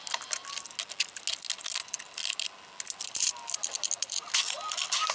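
Lipstick and gloss tubes clicking and clattering against clear acrylic organiser trays as they are picked up and set down in a drawer: many small rapid clicks and taps, with a few faint plastic squeaks.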